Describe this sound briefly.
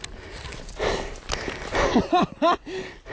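Footfalls and knocks on loose rock.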